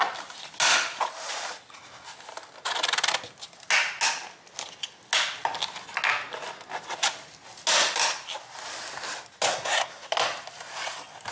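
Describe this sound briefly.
Plastic pry pick worked along the seam of an HP 22fw monitor's plastic back cover, with irregular clicking, creaking and scraping as the snap-fit clips are forced.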